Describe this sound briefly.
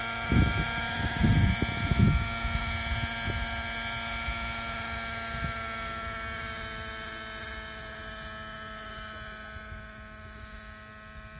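Hirobo Freya model helicopter's engine and rotors running in flight.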